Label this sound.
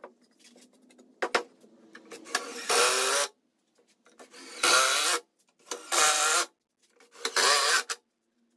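cordless drill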